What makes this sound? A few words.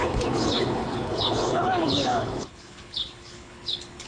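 bird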